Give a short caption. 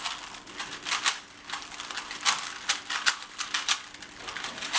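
Several Rubik's Cubes being turned rapidly at the same time in a speed-solving race: a dense, continuous stream of plastic clicking as the cube layers are twisted.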